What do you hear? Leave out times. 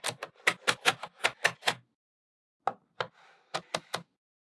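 Small magnetic balls clicking together as strips of them are snapped into place.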